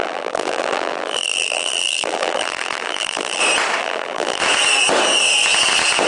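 Fireworks going off overhead: a dense string of sharp cracks and pops. High whistles sound several times through the middle.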